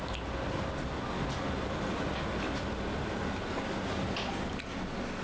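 Interior noise of a Pesa Fokstrot (71-414) low-floor tram: a steady low rumble with a few faint clicks scattered through it.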